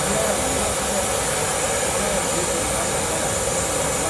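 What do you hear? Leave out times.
Steady hiss of steam escaping from a narrow-gauge steam locomotive standing at the platform.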